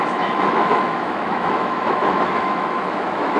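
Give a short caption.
Docklands Light Railway train running on its track, heard from inside the front car: a steady rumble of wheels on rail under a constant motor whine, with occasional faint clicks.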